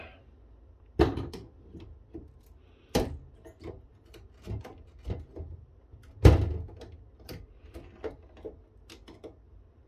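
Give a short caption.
Small chip heatsinks being pried and snapped off a circuit board with a screwdriver.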